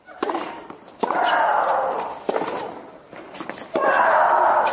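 Tennis rally: racket strikes on the ball, about a second and a half apart, and two of them, the serve and a later stroke, each come with a long, loud shriek-like grunt from the server.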